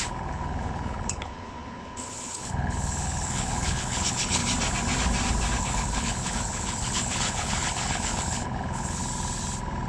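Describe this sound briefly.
Airbrush spraying paint, a hiss of air that stops and starts several times as the trigger is let off and pressed again, over the steady hum of a small airbrush compressor.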